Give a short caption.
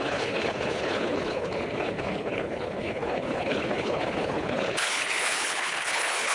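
Wind buffeting on a moving bicycle camera's microphone.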